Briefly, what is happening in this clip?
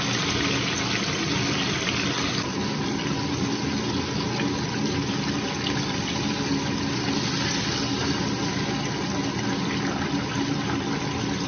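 Chicken pieces deep-frying in hot oil.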